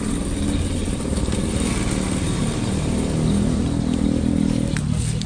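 A steady, low engine-like hum with a slightly shifting pitch, and a few faint clicks.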